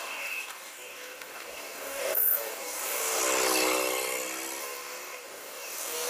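Hands fitting a cast-iron back cover and its bolts onto a small diesel engine: quiet handling and rubbing of metal parts, with one sharp metal clink about two seconds in.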